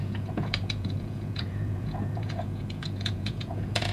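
Light, irregular clicks and taps of fingers and fingernails working at the plastic chassis of a small Choro-Q pullback toy car, trying to flex a retaining tab that will not release.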